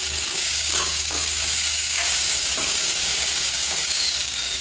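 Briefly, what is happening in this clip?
Stuffed eggplants frying in masala and oil in a metal kadhai, sizzling steadily.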